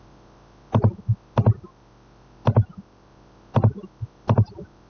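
Computer mouse clicking: five sharp clicks spaced about a second apart, each a quick double tick.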